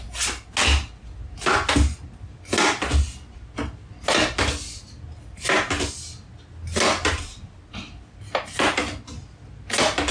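Tarot cards being dealt one at a time from the deck onto a hard tabletop. Each card lands with a sharp slap, roughly one a second.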